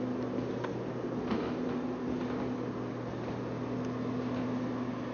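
A steady low electrical hum with several even overtones, holding constant throughout, and a few faint clicks or knocks.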